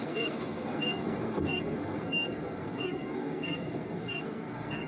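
Forklift's reversing alarm beeping, one steady tone repeated evenly about three times every two seconds, over the low running of its engine.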